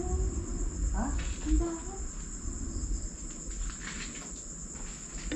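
Insects chirping in a steady, high-pitched trill.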